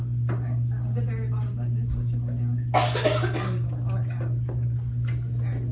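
A person coughs once, sharply, about two and a half seconds in, over quiet murmured voices and a steady low hum.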